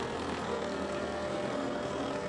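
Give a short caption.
A vehicle engine running continuously, its note shifting up and down a few times.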